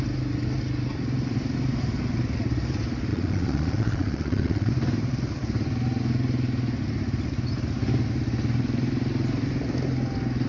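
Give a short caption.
ATV engine running steadily under way, its pitch wavering a little with the throttle.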